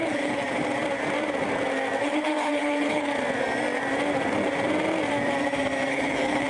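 Quadcopter's brushless motors and propellers humming steadily as heard from the onboard camera, the pitch wavering gently as the throttle shifts. The sound cuts out abruptly for a moment near the end.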